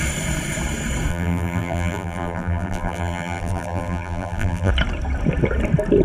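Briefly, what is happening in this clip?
Underwater scuba breathing through a regulator: a few slow bursts of exhaled bubbles rushing and gurgling, with hissing inhales through the regulator in between.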